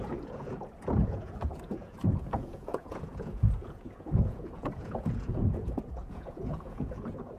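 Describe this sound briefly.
Small waves lapping and sloshing around a camera held at the water's surface, heard as irregular low thumps and swells, with some wind on the microphone.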